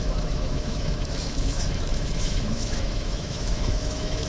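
Cabin noise inside a Toyota Coaster minibus driving downhill: a steady low engine and tyre rumble with a hiss of the wheels on the gritty road and light rattles.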